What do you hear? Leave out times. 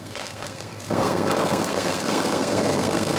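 Electrical arc crackling from a high-voltage probe through an old capacitor to the earth, over a steady low electrical hum.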